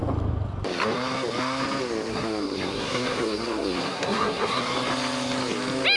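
Small motorbike engine running while ridden, its pitch rising and falling again and again with the throttle, over a steady rush of wind noise. A brief, sharp rising squeal comes near the end.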